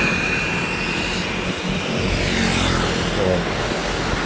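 Steady rumble of street traffic, engines and tyres of passing vehicles.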